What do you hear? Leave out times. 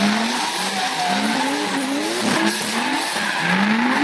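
Drift cars sliding sideways on tarmac: the engines rev up and down over and over as the drivers hold the slides, over a continuous tyre squeal.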